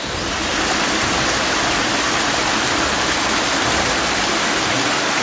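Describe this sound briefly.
Mountain stream running over rocks.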